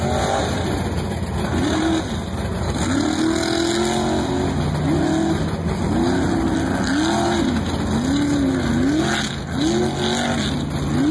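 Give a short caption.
Mega truck's big engine racing under hard throttle, its pitch climbing and dropping again and again as it powers across the dirt course.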